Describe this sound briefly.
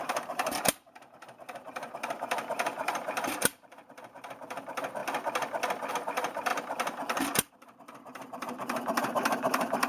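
Rebuilt Galloway 2¼ hp hit-and-miss engine running, a fast, steady mechanical clatter from its valve gear and spinning flywheels.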